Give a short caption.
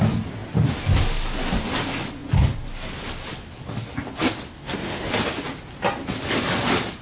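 Plastic packaging bag and foam rustling and crinkling as a monitor stand is unwrapped and handled.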